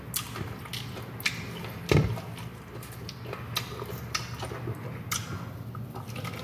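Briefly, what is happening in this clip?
Close-up eating of juicy fresh pineapple: wet mouth smacks and chewing clicks.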